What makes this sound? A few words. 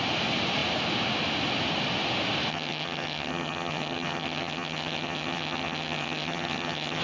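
weir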